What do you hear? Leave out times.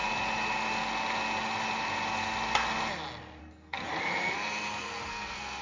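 Countertop electric blender running steadily, blending a strawberry ice cream mixture of cream and fruit.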